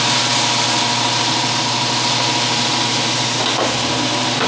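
Vegetables, fishballs and quail eggs sizzling gently in a little broth in a stainless steel sauté pan on a gas range: a steady hiss with a low hum beneath. Two light clicks come near the end.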